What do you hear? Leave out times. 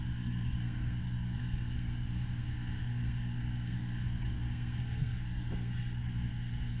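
Steady low hum of room background noise, with a few constant low tones and no distinct events.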